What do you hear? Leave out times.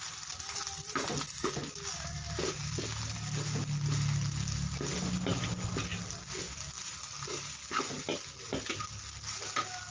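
Rice frying in a metal wok, sizzling steadily while a metal spatula stirs it and scrapes and clinks against the pan.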